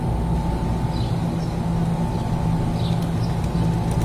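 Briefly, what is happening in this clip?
Steady hum of running machinery, holding several constant tones, with a few faint clicks and taps.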